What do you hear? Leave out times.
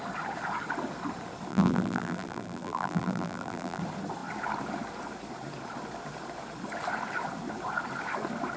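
Water sloshing and splashing in a beaver pool, an uneven ongoing wash of sound.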